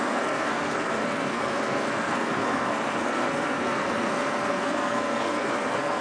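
Four-colour rotogravure printing machine running steadily: a constant mechanical rush with a faint steady whine over it, as the printed film web runs over its rollers.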